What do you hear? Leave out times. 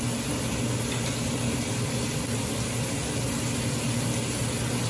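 Pork belly, liver and onions sizzling in a large aluminium pot on a gas burner: a steady frying hiss, with a steady low hum underneath.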